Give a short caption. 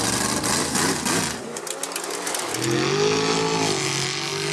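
Mega truck's engine revving hard again and again, its pitch climbing and falling as the big tyres churn through mud and water.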